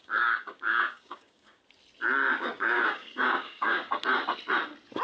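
Domestic waterfowl calling repeatedly: three calls, a short pause, then a quick run of about six more, and one call rising and falling in pitch near the end.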